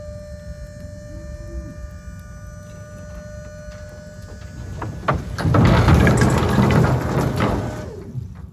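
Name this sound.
dump trailer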